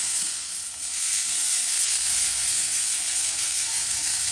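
Green coffee beans rattling and sliding across the mesh of a stacked set of screen-size grading sieves as the stack is shaken by hand, a dense, continuous rustling hiss. The shaking sorts the 350 g sample by bean size, with beans dropping through to smaller screens.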